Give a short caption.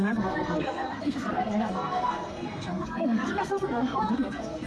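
Indistinct chatter of several people talking over one another, heard from a distance.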